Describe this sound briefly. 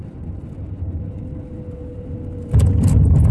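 Car driving on a narrow road, heard from inside the cabin: a steady low rumble of tyres and engine.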